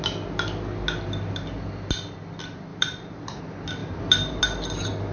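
A spoon scraping and tapping yogurt out of a plastic cup into a plastic bowl of flour: a run of light, irregular clicks, about two a second, some sharper than others.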